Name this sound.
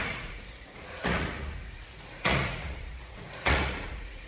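exercise impacts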